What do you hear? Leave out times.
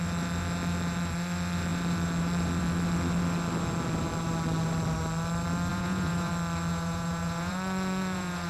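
F450 quadcopter's brushless motors and propellers buzzing steadily in flight, heard close from the camera mounted on the frame. The pitch shifts with throttle.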